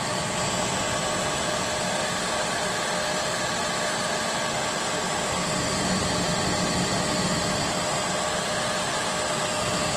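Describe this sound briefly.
Electric heat gun running steadily, its fan blowing with a steady whine, heating heat-shrink insulating wraps around crimped aluminum-to-copper wire connectors.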